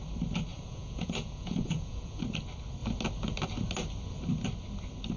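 Computer keyboard keys typed one at a time, entering a string of digits: irregular clicks, about two to three a second.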